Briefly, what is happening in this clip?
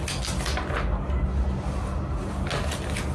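Scattered short rustles and clicks of packaging being handled: a clear plastic bag, a paper leaflet and a cardboard box. A low steady hum runs underneath.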